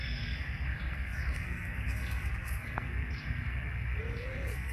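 Outdoor ambience in a grassy field: a steady low rumble with a few faint bird chirps. Near the end come two short rising-and-falling cries, the second louder.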